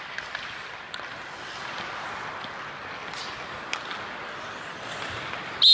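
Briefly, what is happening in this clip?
Ice hockey skate blades carving and scraping on rink ice, with scattered sharp clicks and knocks of sticks on pucks. A brief sharp high-pitched blip just before the midpoint.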